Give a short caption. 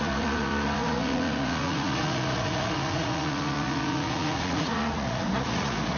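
Classic saloon racing car's engine, heard from inside the car and run hard at racing speed. Its pitch climbs under acceleration, holds, and drops several times with gear changes and lifting off for corners.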